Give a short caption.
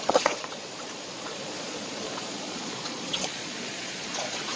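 Shallow stream running steadily, with scattered knocks, clicks and wet scrapes from hands turning over stones and debris in the wet streambed.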